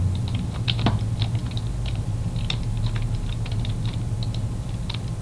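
Computer keyboard being typed on: irregular short key clicks, several a second, over a steady low hum.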